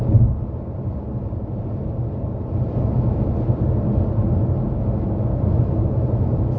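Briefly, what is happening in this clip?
Steady road and tyre noise of a car cruising on an interstate highway.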